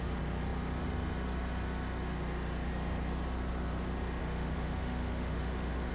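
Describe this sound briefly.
Toro Z-Master 4000 zero-turn mower engine running steadily while mowing, heard up close from the seat.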